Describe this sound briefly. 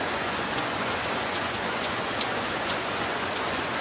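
Heavy rain falling steadily on a metal roof: an even hiss dotted with sharp drop ticks, with a thin high hiss running through it.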